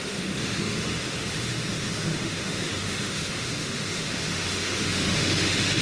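Steady rain during a thunderstorm, with a low rumble of thunder underneath. Near the end the sound swells as a car drives past on the wet street, its tyres hissing.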